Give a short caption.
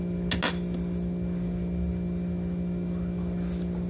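A handful of short, sharp clicks and taps from a screwdriver and small metal parts of a Daiwa fishing reel being handled during disassembly of its anti-reverse, over a steady low electrical hum.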